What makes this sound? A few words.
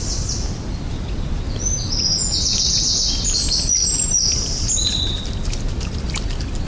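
songbird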